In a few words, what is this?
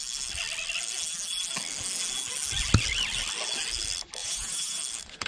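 fishing reel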